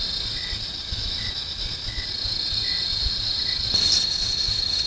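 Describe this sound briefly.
Night insects calling: a steady high-pitched cricket trill.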